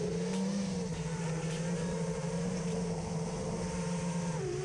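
FPV racing quadcopter's brushless motors and propellers whining in flight, as heard from the onboard camera. The pitch holds fairly steady, dips briefly near the end as the throttle eases, then climbs back.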